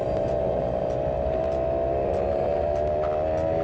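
Small motorcycle's engine and exhaust running steadily at cruising speed, picked up close by a clip-on lapel mic, its pitch holding nearly level.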